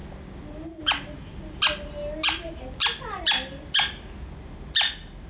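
Rose-ringed parakeet making short kissing smacks while being petted: about eight quick smacks over six seconds, with a soft low murmur between some of them.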